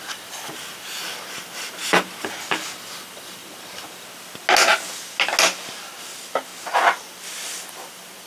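A few sharp plastic clicks and knocks as hands handle the Parkside sharpening station's housing. The two loudest come about a second apart near the middle.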